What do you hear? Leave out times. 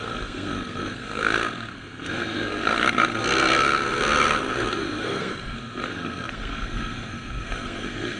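Z155 pitbike's single-cylinder four-stroke engine being ridden hard off-road, revving up and easing off again and again through the corners and straights.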